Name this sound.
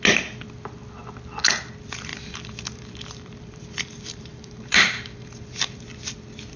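scissors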